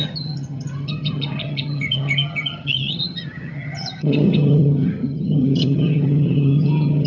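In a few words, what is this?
songbird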